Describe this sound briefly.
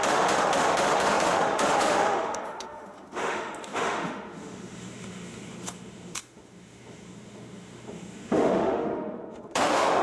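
Pistol shots at a shooting range, each with an echoing tail.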